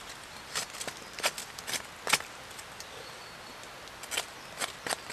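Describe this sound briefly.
Knife cutting and peeling damp birch bark from a fallen log: faint, irregular cracks and clicks as the bark splits and comes away, with light crackle of dry leaf litter.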